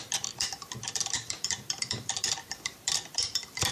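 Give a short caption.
Irregular light clicks and small knocks of metal parts being handled on a chainsaw's cylinder and crankcase during hand assembly.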